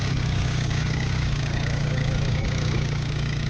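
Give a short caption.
ATV engine running steadily at a constant pull while towing a dirt bike on a strap, heard from the towed bike with wind and tyre noise. A few scattered knocks and clicks come before it.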